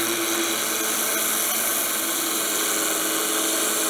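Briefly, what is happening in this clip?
Small bench belt sander running steadily, with the rasp of a piece of wood being sanded against the moving belt.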